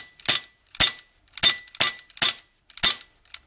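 Umarex 9XP BB pistol's metal slide cycling, about eight sharp clacks in quick, uneven succession, roughly two a second.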